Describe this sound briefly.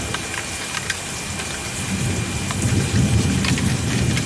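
Cardboard shipping box being opened and handled.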